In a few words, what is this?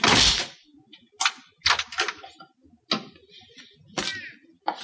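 door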